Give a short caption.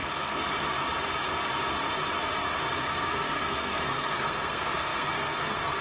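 Rothenberger Superfire 2 hand torch burning MAP gas (a propane, propene and dimethyl ether mix) with a steady hiss as it heats a steel bolt toward red heat.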